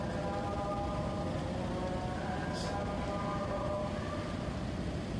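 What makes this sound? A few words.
ambient noise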